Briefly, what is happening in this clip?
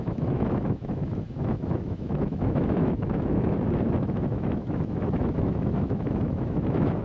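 Wind buffeting the microphone.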